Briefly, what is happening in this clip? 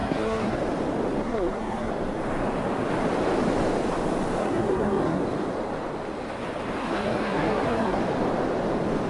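Sea waves breaking and washing up a sandy beach.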